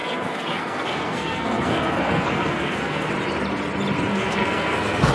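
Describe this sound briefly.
Road noise of a vehicle driving along a highway: steady rushing of tyres and engine.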